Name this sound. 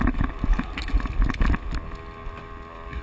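footsteps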